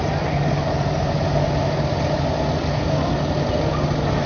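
Rack-railway locomotive standing with its engine running: a steady low hum.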